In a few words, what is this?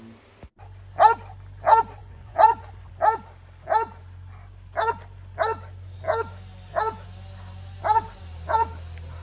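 dog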